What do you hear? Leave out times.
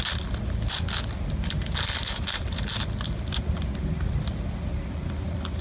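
Plastic layers of a big magnetic speedcube (YJ MGC) being turned fast during a solve: bursts of rapid clicking and clacking with short pauses between them.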